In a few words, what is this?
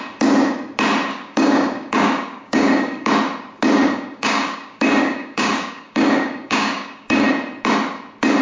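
hammer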